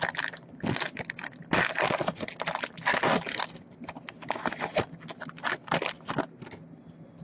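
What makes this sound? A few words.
card pack wrapper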